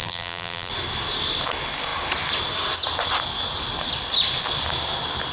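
Forest ambience of insects droning steadily at a high pitch, with a few short high chirps and one sharp click about one and a half seconds in.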